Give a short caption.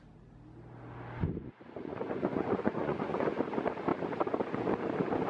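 Mondial Maxi Power Black 40 six-blade table fan starting up.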